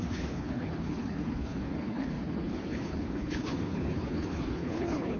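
Steady low rumble of ventilation, like the extractor hood over a buffet's hot-food counter, with a few faint clinks of dishes. The sound drops out abruptly near the end.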